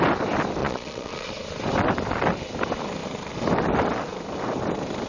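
Airbus H145 twin-turbine helicopter hovering low and close: a continuous rush of rotor and turbine noise that rises and falls in irregular swells as the aircraft turns.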